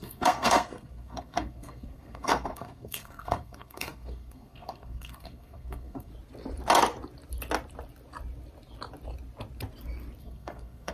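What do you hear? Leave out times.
Close-up eating sounds of a person biting and chewing sushi rolls, with the crunch of tempura flakes and many small wet mouth clicks.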